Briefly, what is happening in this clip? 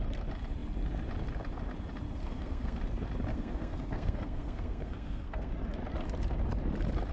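Norco e-mountain bike riding fast down a dirt singletrack: wind buffeting the helmet-camera microphone over tyres rolling on dirt and the bike rattling over the bumps.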